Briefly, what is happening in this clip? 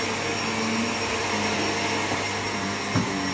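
Shark NV600 Lift-Away upright vacuum cleaner running on carpet with its brushroll spinning, a steady motor rush with a constant whine.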